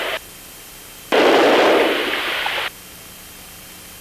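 A short burst of hiss that starts suddenly about a second in, fades over about a second and a half and then cuts off, over faint steady background hiss.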